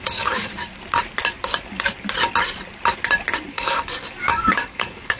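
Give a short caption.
A metal utensil stirring and scraping in a pot or pan, with quick, irregular clinks against the cookware. Some clinks leave a short metallic ring.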